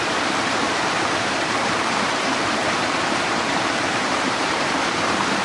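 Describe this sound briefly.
Small cascade of water splashing over rocks in a forest creek, a steady even rush.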